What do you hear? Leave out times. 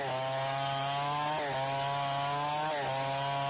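Two-stroke chainsaw ripping lengthwise through a log to mill it into a plank.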